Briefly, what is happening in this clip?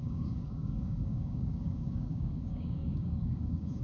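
Boeing 737-800 in flight, heard from inside the cabin: a steady, deep rumble of engine and airflow noise.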